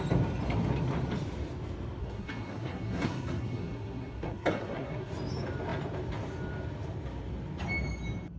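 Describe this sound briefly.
Freight train of CSX tie cars loaded with railroad ties rolling along the track: a steady low rumble of wheels on rail, broken by many clanks and knocks from the cars, with brief wheel squeals.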